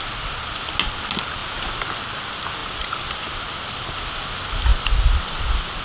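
A metal spoon set down on a tray: two sharp clinks about a third of a second apart, over a steady outdoor hiss. A low rumble comes near the end.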